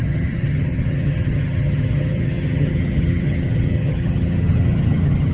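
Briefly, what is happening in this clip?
Caterpillar hydraulic excavator's diesel engine working steadily while it digs.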